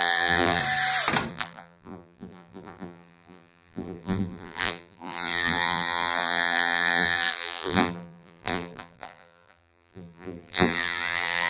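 Power drill-driver backing screws out of a washing machine's rear panel. It runs three times for two to three seconds each, the motor whine climbing and then holding steady, with clicks and knocks of handling between runs.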